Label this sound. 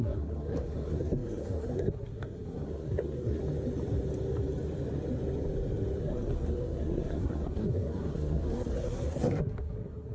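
boat engine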